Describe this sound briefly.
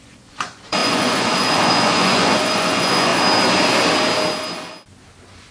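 Vacuum cleaner running as its floor head is pushed over carpet.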